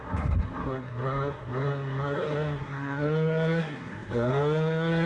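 Two-stroke scooter engine revving up and down in short repeated pulls, its pitch rising and falling, then one longer rev near the end, heard from some way off.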